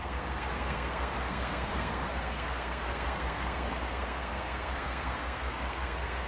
蛤板灣, Hsiao Liouciou Island - At the beach
Tourists, Sound of the waves, At the beach
Zoom H2n MS +XY